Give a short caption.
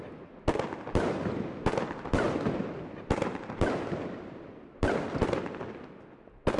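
Funke Argento Orchid 13-shot firework battery firing.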